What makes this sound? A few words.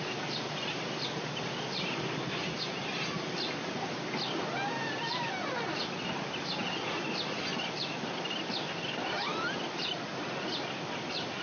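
outdoor ambience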